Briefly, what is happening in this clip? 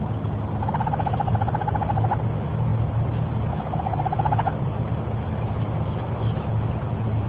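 Baby raccoon calling with pitched, trilling cries.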